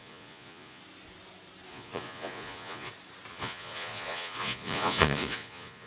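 Rustling and scattered knocks from objects being handled and moved, the loudest knock about four and a half seconds in, after a couple of seconds of quiet room tone with a faint steady hum.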